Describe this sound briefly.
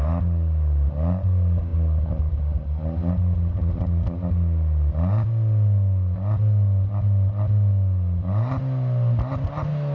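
Ford Fiesta ST's 1.6-litre turbocharged four-cylinder engine through a Mountune cat-back exhaust, free-revved while standing still.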